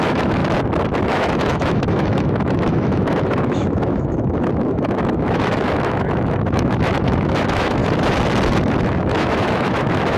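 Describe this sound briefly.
Wind blowing hard across a phone's microphone on an exposed hilltop: a loud, steady rushing noise without let-up.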